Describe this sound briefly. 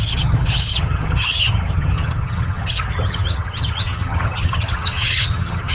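Birds chirping repeatedly over a low steady rumble.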